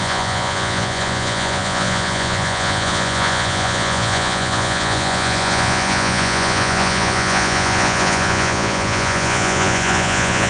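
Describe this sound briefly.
Chaany 900 self-propelled forage harvester running under load as it cuts and chops a standing fodder crop: a steady engine drone under a dense rush of noise. It grows gradually louder.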